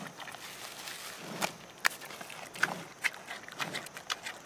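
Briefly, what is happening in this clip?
Giant panda chewing and crunching food.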